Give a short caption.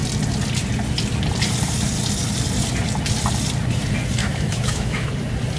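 Tap water running steadily into a utility sink, with small splashes as a wet dog is washed in it.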